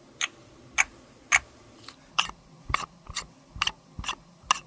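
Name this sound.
plastic container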